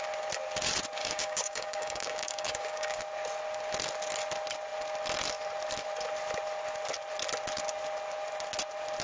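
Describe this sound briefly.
Hand file rasping on a brass sheet frame, a loud steady hiss broken by a few short gaps, enlarging a slot.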